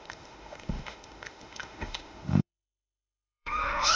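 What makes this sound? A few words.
puppies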